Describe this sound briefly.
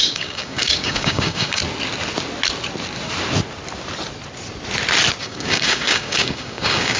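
Chrysanthemum stems being cut at harvest.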